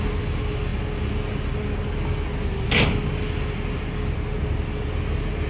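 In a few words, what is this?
heavy machinery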